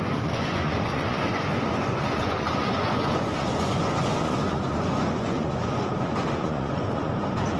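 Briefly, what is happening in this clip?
A passenger train running at speed, heard from on board the coach: the steady rumble and clatter of wheels on the rails as it crosses a steel girder bridge, with a faint steady high whine over it.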